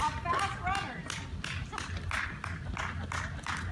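Steady hand clapping, about three claps a second, cheering on runners.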